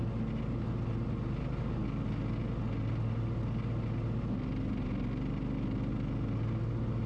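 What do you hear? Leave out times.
Cub Cadet Enduro XT1 ST54 riding lawn mower engine running steadily, a loud, even low hum with no revving or change in load.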